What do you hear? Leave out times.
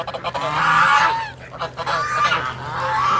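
A flock of domestic geese honking over and over.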